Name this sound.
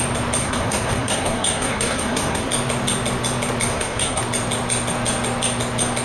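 watch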